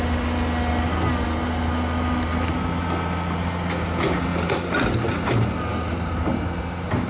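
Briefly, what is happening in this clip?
Komatsu PC200-3 excavator's diesel engine running steadily under working load while the boom and bucket dig, with a hydraulic whine that comes and goes. A few sharp knocks stand out.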